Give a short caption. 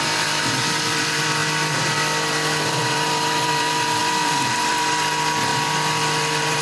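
Tormach PCNC 1100 CNC mill cutting a pocket in aluminum with an end mill under flood coolant: a steady whine of several tones over the hiss of the cut and the coolant spray.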